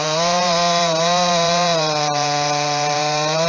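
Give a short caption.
Two-stroke chainsaw cutting crosswise through a large log.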